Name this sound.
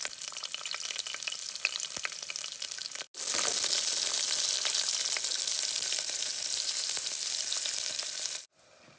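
frying oil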